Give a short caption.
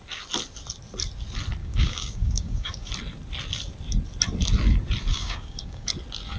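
Raindrops tapping irregularly and sharply on the camera's housing and the kayak, a quiet scatter of ticks over a low rumble.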